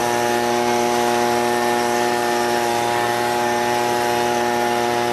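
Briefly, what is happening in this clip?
Stihl BG55 handheld leaf blower's small two-stroke engine running at a steady, unchanging speed, its engine note over a rush of air from the nozzle.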